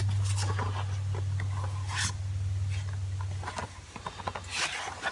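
Pencil tracing around a pattern on leather: faint scratching strokes, clearest about two and four and a half seconds in. A low steady hum underneath stops about three and a half seconds in.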